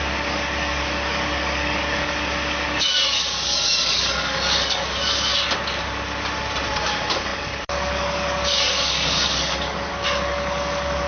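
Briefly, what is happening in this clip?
Engine-powered firewood machinery running.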